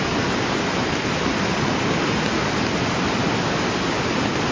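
Steady rush of a muddy river in flood, the torrent running strong with no let-up.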